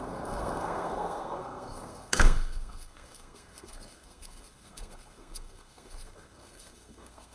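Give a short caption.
Scattered knocks and clicks as someone walks through empty carpeted rooms and handles doors.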